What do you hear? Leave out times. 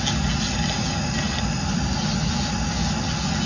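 Rotary tool spinning a homemade flap sander against the old wooden handle of a hand saw, sanding into its rounded cut-outs: a steady motor whine with short scratchy bursts where the abrasive flaps bite the wood.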